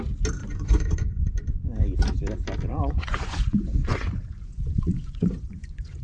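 Water sloshing and splashing against a landing net as a caught squid is lifted from the sea beside a small boat, with a steady low rumble underneath and a brief murmur of a voice about halfway through.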